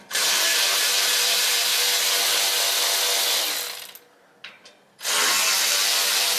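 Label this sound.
power drill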